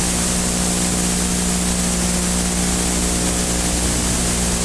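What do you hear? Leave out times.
Steady background hiss with a low electrical hum underneath, unchanging throughout.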